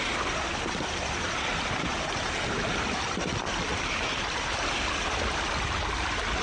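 Small woodland creek trickling and splashing over rocks in a steady rush of water, with a few brief knocks about half a second in and again around the middle.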